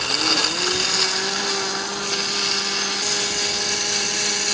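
Electric countertop blender switched on, its motor rising in pitch for about half a second, then running steadily at full speed as it churns ice and fresh mango into a cocktail.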